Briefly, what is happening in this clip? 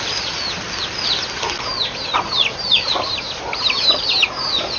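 Small songbirds chirping in bamboo.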